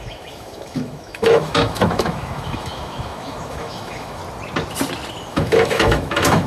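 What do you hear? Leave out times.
Scattered knocks and clunks of gear being handled on an aluminium boat hull.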